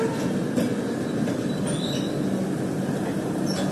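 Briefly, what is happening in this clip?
Passenger coaches of an arriving express train rolling slowly past, wheels rumbling and knocking over rail joints.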